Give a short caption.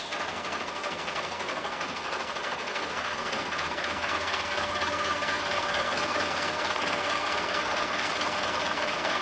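Case David Brown 995 tractor's three-cylinder diesel engine running steadily at idle.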